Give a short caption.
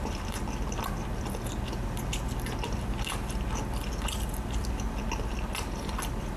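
Close-miked chewing of charcoal-grilled chicken skewer meat: irregular soft clicks and smacks of the mouth, with now and then a crunch, over a faint steady hum.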